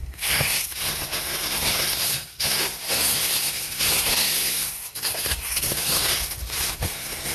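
Irregular rustling and crinkling with a few brief pauses.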